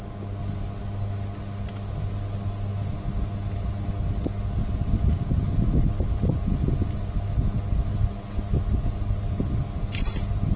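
A blade scraping enamel insulation off thin copper winding wire on a small DC motor rotor, heard as a short sharp scrape near the end. It is set in irregular low crackling handling noise that grows through the second half, over a steady low hum.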